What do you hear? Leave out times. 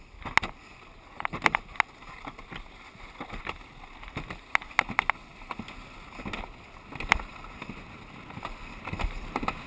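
Alpine-slide sled running down the slide track: a steady rumbling scrape with frequent irregular sharp knocks and rattles as it rides the trough.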